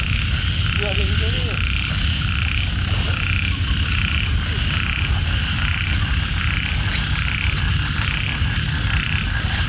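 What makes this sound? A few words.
frogs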